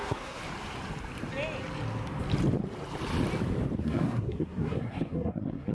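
Wind buffeting the microphone over small waves lapping on a sandy shoreline, as a rough, gusty noise. A brief high call rises and falls about one and a half seconds in.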